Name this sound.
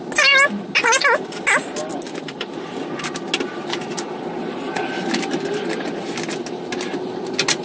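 cries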